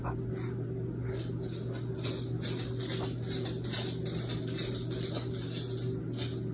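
Felt-tip marker scratching on paper in a quick series of short strokes, starting about two seconds in, over a faint steady hum.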